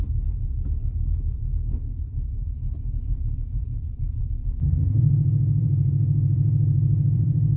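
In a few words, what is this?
car engine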